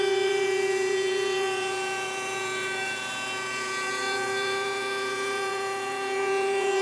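Router-table router running with a steady high whine while a bearing-guided flush-trim bit trims a hardboard skin flush with the edge of a plywood panel.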